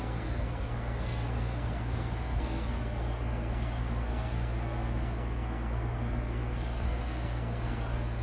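Steady low hum with an even rushing noise above it, unchanging, with no distinct clicks or knocks.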